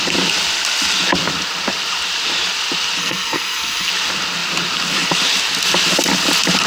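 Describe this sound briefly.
Fast-flowing river rushing steadily.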